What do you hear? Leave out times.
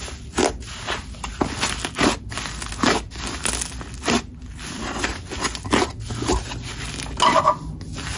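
Cloud cream and icy slime with a fluffy snow-butter texture being kneaded, stretched and pressed by hand.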